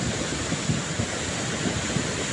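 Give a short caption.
Rough surf breaking on a sandy beach: a continuous rumbling wash of waves, with wind buffeting the microphone.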